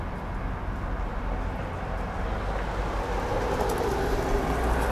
Серпуховская Застава, Москва, Россия - Sitting at a tram station
Sitting at a tram station and waiting for the tram home. Church bells can be heard as well as cars passing by and some iron screach. Finally my tram comes.